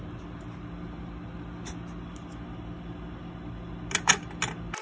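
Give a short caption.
Scattered light metallic clicks and taps as a CPU cooler's steel retention plate and its small mounting screws are handled and a screwdriver is set on a screw.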